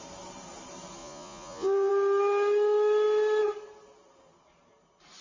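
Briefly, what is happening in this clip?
4-4-0 steam locomotive Detroit & Lima Northern No. 7 running into the station.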